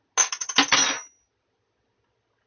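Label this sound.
metal blade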